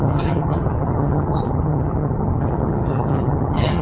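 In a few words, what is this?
raw meat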